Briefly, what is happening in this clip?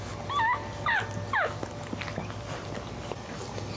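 Newborn Cairn terrier puppy crying.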